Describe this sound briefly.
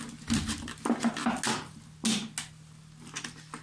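Handling noise from a large plastic water bottle.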